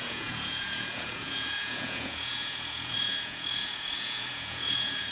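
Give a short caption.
Electric drill with a paddle mixer running continuously in a bucket of tile adhesive.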